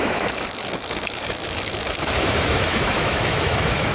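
A fly reel buzzes for about two seconds near the start, with a tick or two, while a hooked trout is being played. Underneath it runs the steady rush of stream water.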